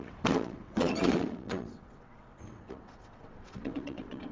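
Metal side door of an enclosed car trailer being unlatched and pushed open, with two heavy thunks about half a second and a second in, then lighter clicks and knocks from the latch and hinges.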